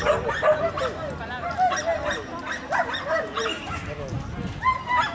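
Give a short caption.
Dogs barking and yipping repeatedly, mixed with people's voices.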